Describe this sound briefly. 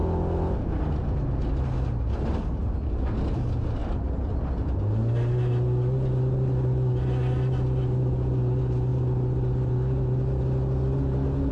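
Racing buggy engine running hard at steady high revs.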